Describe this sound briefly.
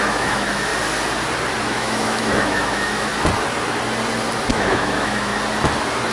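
Shark vacuum cleaner running steadily as it is pushed over carpet, a constant motor hum and suction rush, with a few sharp clicks.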